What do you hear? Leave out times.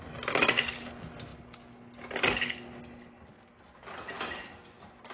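Refrigerator door ice dispenser running.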